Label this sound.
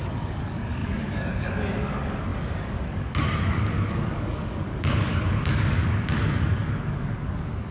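basketball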